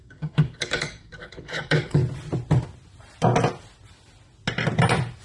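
A screwdriver and a metal concealed cabinet hinge clicking and knocking as the hinge is unscrewed and worked loose from a wooden door. Two heavier metal clatters come at about three and a half seconds and five seconds in.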